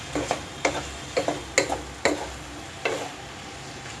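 Wooden spatula tapping and scraping against a non-stick kadai while stirring cauliflower and potato pieces, about six irregular taps over a low steady background.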